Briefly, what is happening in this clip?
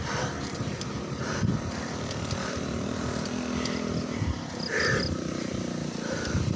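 Small motorcycle engine running nearby on a steep road, over rough wind and road noise.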